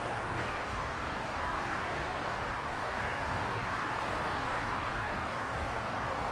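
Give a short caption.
Steady roar of distant road traffic.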